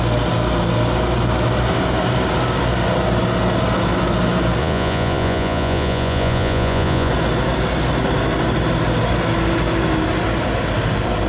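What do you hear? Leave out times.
Kubota M6040S tractor's four-cylinder diesel engine running steadily under load, pulling a rotary tiller through flooded rice-paddy mud; its low note shifts slightly a few times.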